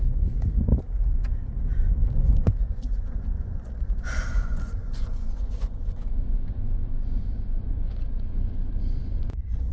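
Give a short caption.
Low, steady engine and tyre rumble of a 4WD driving slowly on a dirt bush track, heard from inside the cabin.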